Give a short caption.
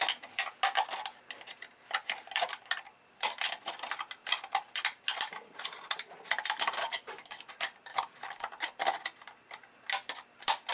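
Scissors snipping through the thin aluminium wall of a soda can, a rapid run of sharp snips as the blades work around the can.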